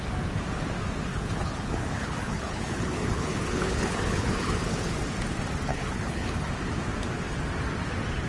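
Steady outdoor city ambience: an even background hum and hiss, with a faint pitched sound swelling a little around the middle.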